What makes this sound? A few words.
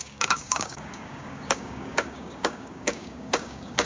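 kukri chopping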